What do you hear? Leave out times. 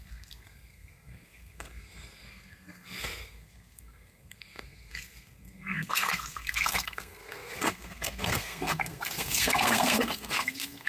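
Hands sloshing and groping through shallow muddy water and wet mud.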